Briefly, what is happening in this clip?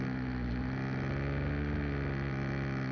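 Redcat Rampage MT 1/5-scale RC monster truck's two-stroke gas engine, heard up close from on board, revving up and down a few times.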